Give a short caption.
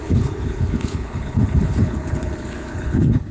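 Mazda Demio's 1.3-litre four-cylinder engine idling steadily.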